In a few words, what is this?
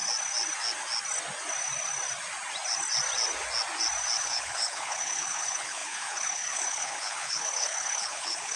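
insect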